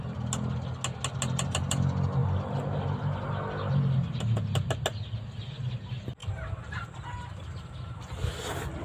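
A metal spoon clinking and scraping against a metal pot of cooked rice, with a quick run of about seven sharp clicks early on and a few more a few seconds in, over a low steady hum. Near the end, chickens clucking.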